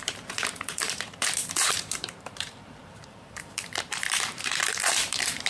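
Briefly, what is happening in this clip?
A protein-bar wrapper crinkling and tearing as it is opened and peeled back, in several bursts of sharp crackles. Crisp puffed-grain bars crunch as they are broken apart by hand.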